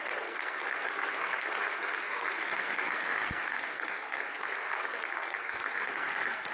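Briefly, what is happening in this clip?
Large audience applauding steadily in a standing ovation after a concert piece.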